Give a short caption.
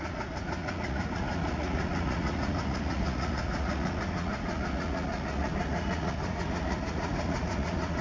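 ALCO WDG 3A diesel locomotive's engine working steadily under load with a rapid, even exhaust beat as it hauls a passenger train past.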